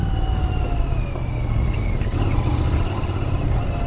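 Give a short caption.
Royal Enfield Interceptor 650's 648 cc parallel-twin engine running through its stock exhaust on the move, its revs rising and falling.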